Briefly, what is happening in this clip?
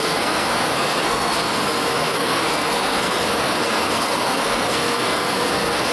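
Steady cabin noise of an Airbus A319 airliner: a loud, even rush of jet engine and airflow noise with a faint steady hum, unchanging throughout.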